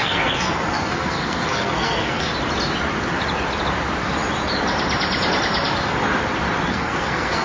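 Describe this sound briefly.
Small birds chirping and singing over a steady rushing background hiss.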